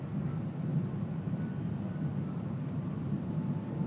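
Steady low background rumble of room noise, with no distinct events, during a pause in speech.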